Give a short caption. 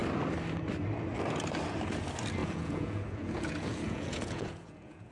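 Belongings being handled and packed into a plastic basket.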